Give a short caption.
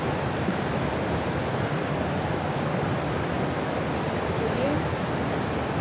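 Steady rushing roar of a large indoor waterfall, the Rain Vortex pouring down through the glass dome, heard as a constant even wash of falling water.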